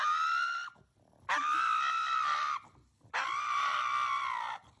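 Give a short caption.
A pug screaming while having its nails clipped.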